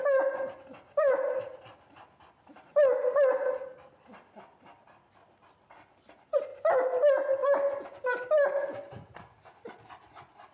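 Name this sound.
dog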